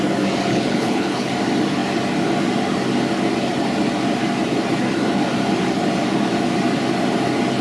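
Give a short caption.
Winery equipment running in a wine cellar: a steady mechanical hum with several held tones.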